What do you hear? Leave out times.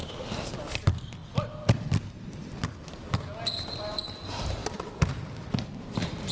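Basketball bouncing on a hard gym floor, dribbled up the court in a series of sharp bounces at an uneven pace, with players' voices calling out in the hall.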